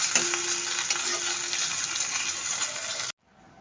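Sheem paturi paste frying in a leaf-lined kadai, sizzling steadily, with a few clicks of a spatula stirring it. The sizzle cuts off suddenly near the end.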